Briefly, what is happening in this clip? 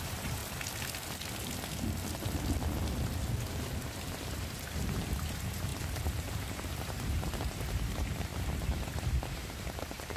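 Heavy rain falling steadily in a dense hiss.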